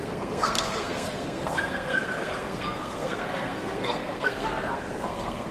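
A dog whining: a run of high, held whimpers, each about half a second long, some with short yips and sliding pitch, repeated several times.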